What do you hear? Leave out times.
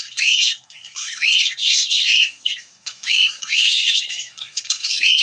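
Budgerigars chattering, a continuous string of quick, short, high chirps and squawks.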